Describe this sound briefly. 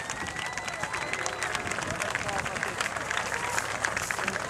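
Crowd at the water's edge: many voices calling out.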